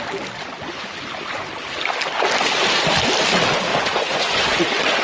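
River water splashing as a salmon is scooped into a landing net beside the boat, the splashing getting louder about one and a half seconds in.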